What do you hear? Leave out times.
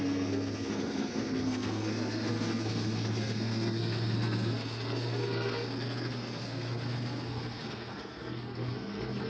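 Road traffic with a heavy truck's engine running as it passes, with a strong low engine hum.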